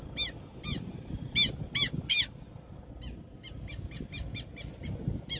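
Southern lapwing giving loud, repeated short harsh alarm calls, in quick runs with the loudest calls about one and a half seconds in, as a nesting pair defends its eggs and chick on the ground.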